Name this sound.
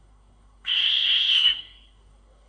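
owl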